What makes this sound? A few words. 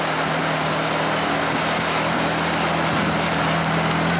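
rushing water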